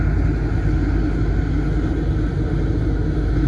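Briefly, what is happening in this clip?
Diesel engine of a wheel loader running steadily, a loud, even low drone.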